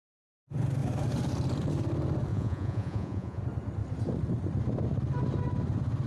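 A vehicle's engine running steadily with a rapid low pulsing, heard from on board as it drives along the street. It cuts in suddenly under half a second in, after dead silence.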